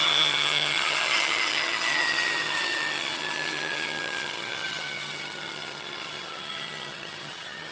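Turboprop engine spooling down: its turbine whine slides steadily lower in pitch and fades away.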